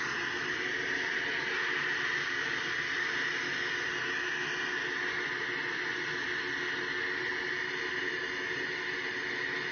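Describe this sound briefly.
A cylinder-head flowbench running, with air rushing steadily through the intake port, the valve at 0.600 in. lift, while Dykem is sprayed into the airstream to show the flow pattern.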